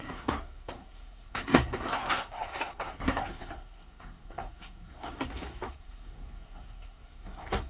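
Scattered clicks and knocks of someone rummaging for things, a drawer or cupboard handled and items picked up, busiest about one and a half to three and a half seconds in.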